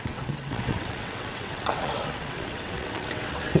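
Steady wind noise buffeting the microphone outdoors, a low rumbling hiss with a faint click about two seconds in.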